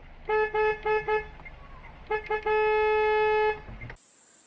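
Car horn honked in a quick run of four short toots, then two more short toots and a long blast of about a second, over the steady low rumble of a car driving. The rumble cuts off abruptly about four seconds in.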